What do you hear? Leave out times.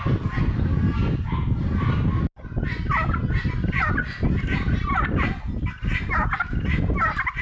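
Domestic tom turkey gobbling in display, its rapid warbling calls repeating among other farmyard fowl calls, over a steady low rumble.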